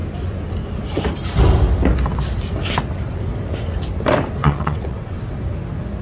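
Scattered knocks, bumps and scrapes of plates on a table and of eating, as two people eat peeled bananas face-down from plates without using their hands, over a low steady background rumble.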